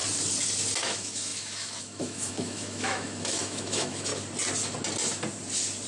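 Long metal tandoor rods clinking and scraping against each other and the tandoor's rim as roti are pulled off the oven wall: a series of sharp metallic clinks, the loudest about half a second in, after a steady hiss that drops away at that point.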